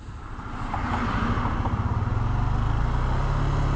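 Yamaha NMAX 155 single-cylinder scooter engine revving up about a second in as the throttle is opened gently from low speed, then holding steady while the CVT clutch engages. The pull-away is smooth with no clutch drag or judder, which the rider credits to the new Speedtuner CVT set.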